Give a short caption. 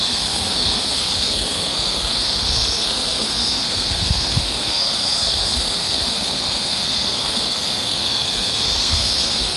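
Cicadas singing in a continuous chorus, a steady high shimmering buzz, with occasional low bumps on the microphone.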